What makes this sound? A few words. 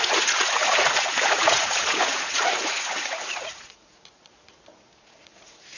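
water splashing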